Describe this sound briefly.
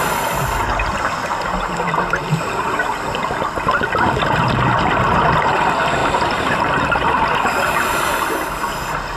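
Underwater sound of a scuba diver breathing through a regulator.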